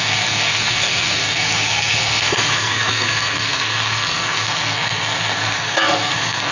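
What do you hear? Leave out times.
Thick spice masala sizzling in a nonstick kadai.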